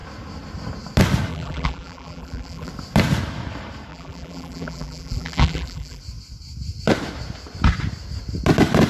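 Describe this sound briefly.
Daytime aerial fireworks shells exploding overhead.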